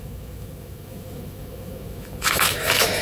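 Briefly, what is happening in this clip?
Mostly near silence.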